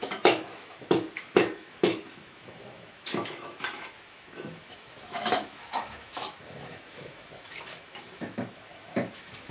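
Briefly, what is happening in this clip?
Kitchen things being handled on a wooden table: sharp knocks and clatters of a knife and cookware set down on a wooden cutting board.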